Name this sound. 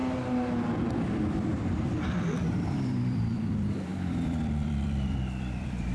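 sports car engine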